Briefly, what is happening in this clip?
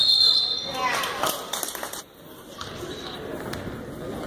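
Basketball bouncing on a hardwood gym floor during play, over crowd chatter in a large echoing gym.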